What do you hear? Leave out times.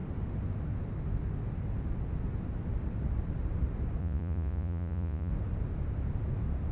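Steady low rumble of wind buffeting the microphone, over the wash of fast-flowing muddy canal water.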